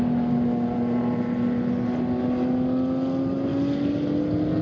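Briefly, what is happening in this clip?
Several racing car engines at once on a circuit, their pitch climbing and dropping in overlapping sweeps as the cars accelerate, shift gear and brake through the corners.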